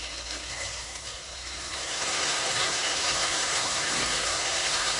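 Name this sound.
simmering curry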